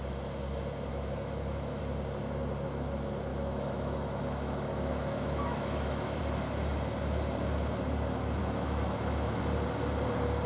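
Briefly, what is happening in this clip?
An engine running with an even low throb and a steady whining tone, growing gradually louder.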